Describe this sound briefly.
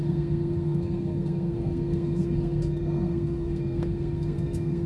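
Cabin noise of an Airbus A320 taxiing after landing: the jet engines at idle give a steady drone with two constant low tones. A few faint clicks sound over it.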